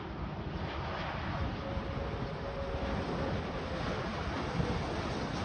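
Jet noise from a Cathay Pacific Airbus A330 airliner flying low past on final approach, gear down: a loud, steady rushing sound that builds slightly, with a faint whine in it for a couple of seconds around the middle. Wind buffets the microphone.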